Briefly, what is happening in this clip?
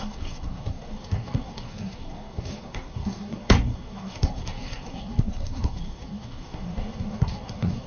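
Fingertips patting and pressing soft yeast dough balls flat on a countertop: irregular soft pats and taps.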